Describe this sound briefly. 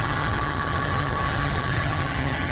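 Diesel engine of a Thermo King trailer refrigeration unit running steadily with its engine compartment open.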